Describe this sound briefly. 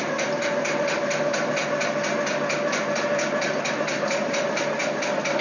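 A small motor starts running with a rapid, even ticking.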